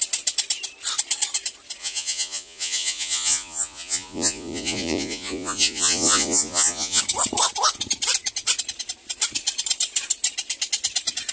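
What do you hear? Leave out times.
Black-crowned night heron chicks calling at the nest: a rapid, high ticking chatter throughout.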